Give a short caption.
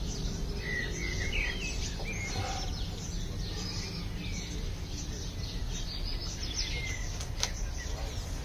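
Songbirds chirping over a steady low outdoor rumble.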